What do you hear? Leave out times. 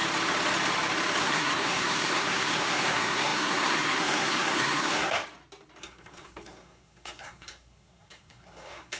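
Cover stitch machine running steadily at speed, top-stitching the edge of a hood.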